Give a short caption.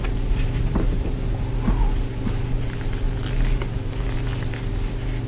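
Paper rustling and crinkling in the fingers as an origami paper airplane's folds are worked and creased, with scattered small irregular clicks. A steady low hum runs underneath.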